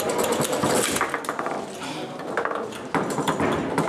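Foosball play on a Tecball table: irregular hard plastic clacks and knocks of the ball, the men and the rods, with a loud sharp knock about three seconds in.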